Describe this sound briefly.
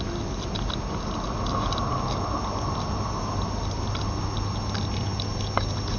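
Red fox eating raw minced meat from a plate: many small wet clicks and chewing ticks, scattered irregularly, over a steady low hum.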